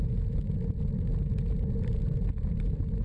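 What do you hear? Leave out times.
Loud, steady wind rumble on a bike-mounted camera's microphone as a road bicycle is ridden along a wet street, with a steady hum underneath.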